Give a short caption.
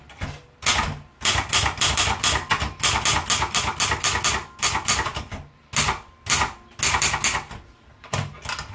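Typing on a Sperry Remington manual portable typewriter.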